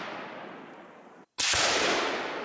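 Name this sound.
rifle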